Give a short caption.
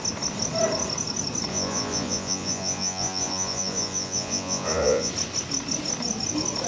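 Crickets trilling steadily: one high, rapidly pulsing note that runs on without pause.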